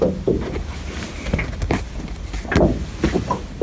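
Handling noise of a phone being held and turned: fingers and clothing rubbing on the body near the microphone, making a few soft, irregular knocks and rustles, the loudest nearly three seconds in.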